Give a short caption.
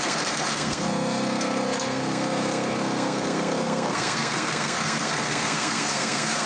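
Model CS 5 electric single-shaft shredder running steadily while it shreds waste rubber inner tubes: a continuous loud mechanical grinding over a motor hum.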